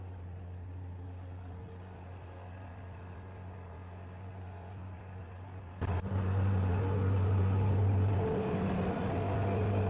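Skid-steer loader engine running with a steady hum, first farther off, then abruptly louder and closer from about five and a half seconds in as the loader drives across the yard.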